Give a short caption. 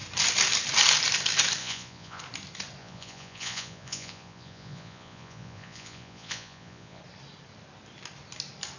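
Handling noises: a plastic piping bag crinkling and rustling.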